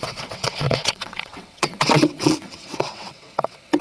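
Irregular clicks, knocks and rustling of hands handling things close to the microphone as gear is set up by a radiator.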